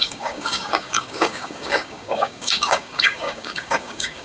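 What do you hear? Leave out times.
Close-miked chewing and mouth sounds of a person eating mutton curry with luchi by hand.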